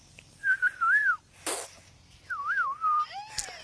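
A person whistling a wavering tune in two short phrases, then a lower falling note. A brief loud rush of noise comes between the phrases.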